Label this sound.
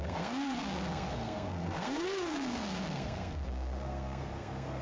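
motorcycle engine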